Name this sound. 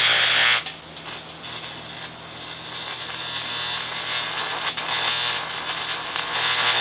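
TIG welder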